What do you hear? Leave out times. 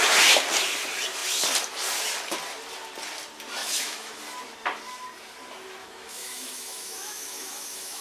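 Rustling and rubbing noises and a click.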